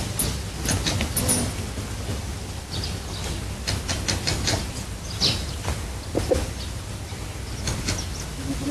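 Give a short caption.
Chickens foraging on grass: faint, soft low clucks among scattered short ticks and rustles.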